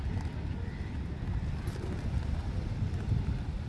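Wind buffeting the microphone over a large flock of feral pigeons, their wings flapping and fluttering as birds take off and land close by.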